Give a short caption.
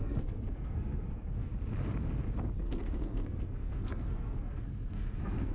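Wind buffeting the microphone as a Merida Big Trail 500 hardtail mountain bike rides fast down a dirt and gravel trail. Many short knocks and rattles come from the bike over rough ground.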